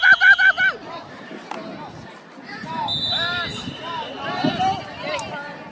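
A man shouting encouragement for about the first second, then quieter distant voices and chatter.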